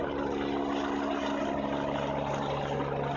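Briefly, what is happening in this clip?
Rescue helicopter lifting off and climbing away overhead: a steady rotor and turbine drone.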